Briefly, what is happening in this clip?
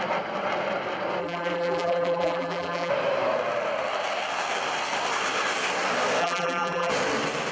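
Twin General Electric F404 turbofans of a Blue Angels F/A-18 Hornet making loud, continuous jet noise as it flies a solo manoeuvre.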